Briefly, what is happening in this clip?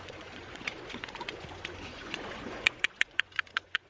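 Eggs frying in butter in a pan on a portable gas burner, sizzling and spitting with scattered small pops.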